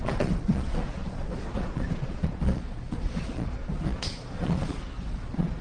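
Jiu-jitsu grappling on a foam mat: irregular thumps and scuffs of bodies, knees and cotton gis shifting against each other and the mat, with one sharp click about four seconds in.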